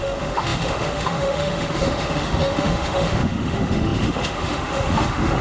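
Moka Railway diesel railcar running slowly into a station: a steady low rumble and a constant whine, with a few sharp clicks of the wheels over rail joints.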